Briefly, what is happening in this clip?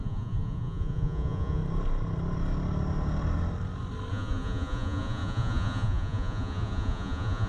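Yamaha WR250R dual-sport motorcycle under way: its single-cylinder engine running over a steady low rumble.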